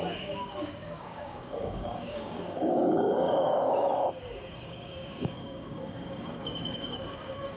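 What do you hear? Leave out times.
Continuous high, rapidly pulsing insect-like chirping, as of crickets or cicadas.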